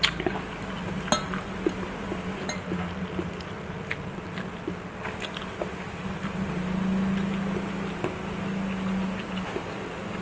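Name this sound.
cutlery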